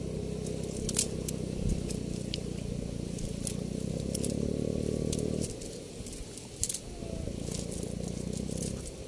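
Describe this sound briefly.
Crackling and rustling of a fine nylon fishing net being pulled apart and picked over by hand, with scattered small clicks.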